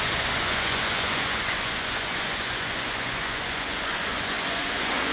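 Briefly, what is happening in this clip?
Wind rushing and buffeting on the microphone of camera glasses, a steady rushing noise with an uneven low rumble, mixed with the hiss of traffic on a wet street.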